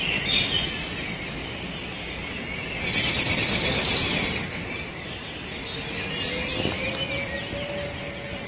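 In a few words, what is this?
songbird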